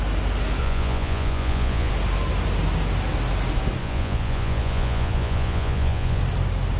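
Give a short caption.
HSV Clubsport's V8 running low on a chassis dyno under a loud, steady rush of air from the cooling fans.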